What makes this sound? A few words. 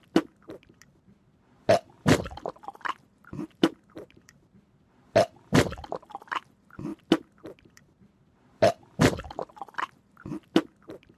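snoring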